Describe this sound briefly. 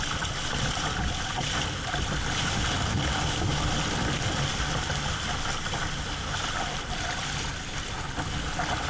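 Water rushing and splashing along a sea kayak's hull as it surfs a wave, heard close up from a camera on the deck, with a few sharper splashes or knocks.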